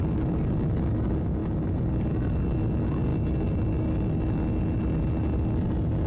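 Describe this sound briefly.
Boeing 737-800's CFM56-7B turbofan engines at takeoff thrust, heard from inside the cabin: a loud, steady engine and airflow noise as the jet leaves the runway and climbs away.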